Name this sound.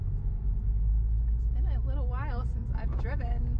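car engine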